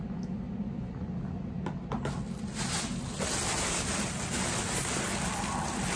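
Handling noise from tobacco packages being picked up and moved: a couple of small clicks about one and a half seconds in, then a rustling, scraping noise from about two and a half seconds in.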